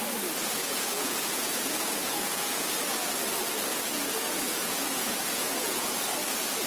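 Steady rush of the hot spring waterfall's water, with faint chatter of a crowd of people behind it.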